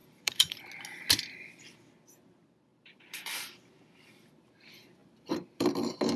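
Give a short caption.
Small hard objects handled on a desk: a string of clinks, knocks and rattles.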